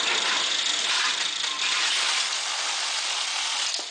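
Automatic carton sealing machine running as a cardboard box is fed through: a steady mechanical whir and rattle from its drive belts and folding and taping parts, with a sharp knock about three and a half seconds in.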